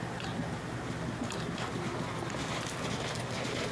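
Hoofbeats of a horse cantering on sand footing: faint, irregular thuds, a little under two a second.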